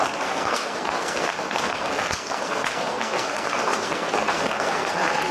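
A group of rugby players applauding each other: many hands clapping at once, with some voices mixed in.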